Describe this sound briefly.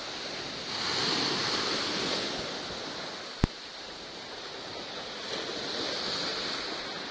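Sea waves surging and washing.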